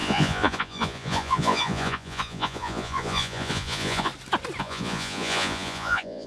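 Black swan attacking at close range: wings beating and splashing in shallow water, with short, repeated high squawks. It cuts off abruptly near the end, leaving a steady low hum.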